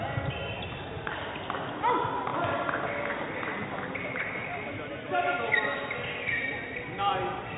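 Court shoes squeaking on an indoor sports-hall floor: short scattered squeaks at varying pitch, echoing in a large hall, with a few faint knocks.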